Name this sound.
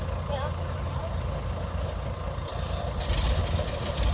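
combine harvester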